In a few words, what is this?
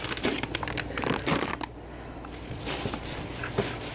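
plastic bag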